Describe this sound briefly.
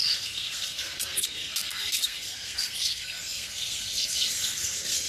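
A flock of budgerigars chattering, a dense, unbroken stream of short high chirps and twitters.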